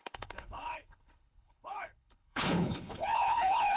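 A rapid burst of rifle fire, a dozen or so shots in about half a second. About two and a half seconds in comes a much louder deep boom from a towed howitzer firing, followed by a held tone that begins to fall.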